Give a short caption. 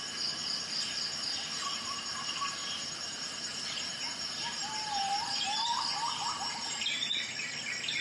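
Insects chirping steadily in a high, pulsing drone.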